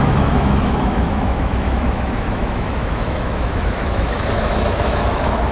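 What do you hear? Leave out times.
LNER K4 three-cylinder 2-6-0 steam locomotive working a freight train away, heard as a steady noise that fades slightly as it goes.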